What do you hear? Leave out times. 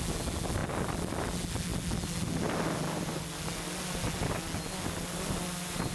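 Quadcopter's electric motors and propellers humming steadily in flight, heard through the microphone of a camera mounted on the craft.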